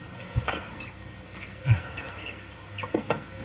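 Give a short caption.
Baby lovebird chicks giving faint, squeaky peeps, with scattered clicks and scratches of claws and handling on a wooden nest box.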